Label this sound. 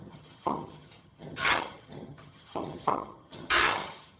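knocks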